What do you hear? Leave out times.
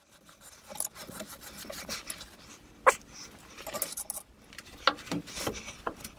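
Nitrile-gloved hands rubbing and rustling over a Meteor wood lathe headstock, with irregular small metal clicks and knocks as the stepped pulley and spindle are handled and felt over for a hidden grub screw.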